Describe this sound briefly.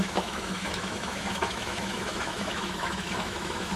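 Water running and splashing steadily into a fish pond, with many small ticks and a steady low hum underneath.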